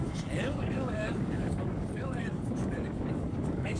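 Indistinct talking half-buried under a loud, steady low rumble of outdoor noise on the microphone, which spoils the recording.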